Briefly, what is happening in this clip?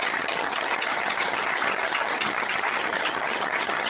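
Audience applauding steadily, many hands clapping at once, welcoming a speaker who has just been introduced.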